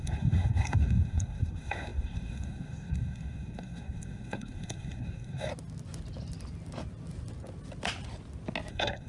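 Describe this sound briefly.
Chef's knife slicing vegetables on a wooden cutting board: irregular knocks of the blade through the vegetable onto the board.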